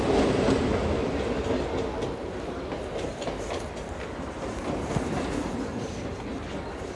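A Mumbai suburban electric local train running as it comes into a station platform. It is loudest about half a second in, then eases off as it slows.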